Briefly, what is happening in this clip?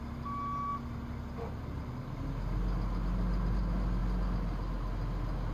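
A Freightliner FL70 dump truck's diesel engine running.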